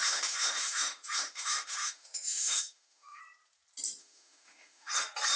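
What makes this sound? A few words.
stirring pot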